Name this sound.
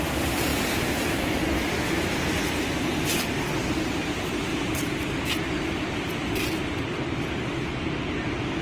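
ambient noise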